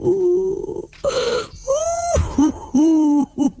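A person's wordless moans and groans in drawn-out cries, some rising and falling in pitch. A short breathy burst comes about a second in, and quicker short cries come near the end.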